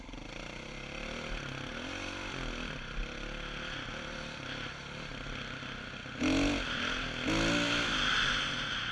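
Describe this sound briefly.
Dirt bike engine heard from the rider's helmet, revving up and down through two louder stretches of riding.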